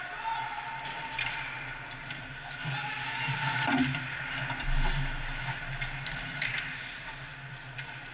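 Ice hockey play heard from the boards behind the net: faint stick and skate clicks over a steady arena hum. About halfway through comes a sharp, loud bang on the boards right beside the camera as players battle there, then a deep thump of the boards about a second later.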